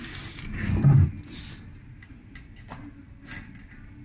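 A steel tape measure pulled out and laid along an LED light bar's aluminium housing: a rasping rustle with a knock about half a second in, then a few light metallic clicks.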